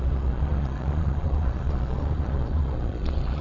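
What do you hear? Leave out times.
Wind buffeting the microphone of a camera riding along on a moving bicycle, a steady low rumbling rush.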